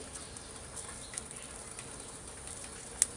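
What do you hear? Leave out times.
Small wood fire burning in a tin-can stove under a pot, giving a few sharp crackles over a steady high-pitched hiss.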